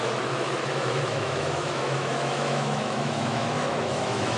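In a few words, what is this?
race car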